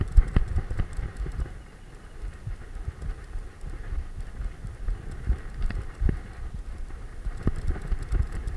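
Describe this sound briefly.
Handling noise from a camera worn by a moving dog: irregular low thumps of footfalls and knocks of the camera jolting in its mount.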